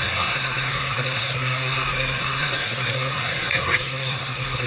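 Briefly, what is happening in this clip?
Ski-Doo snowmobile engine running steadily under way.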